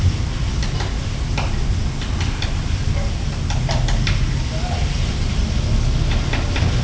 Berlin Bürknerstr., backyard window - neigbours cooking, a woodpecker
warm August day, neigbours are cooking, a woodpecker works in the trees
(Sony PCM D50, Primo EM172)
Berlin, Germany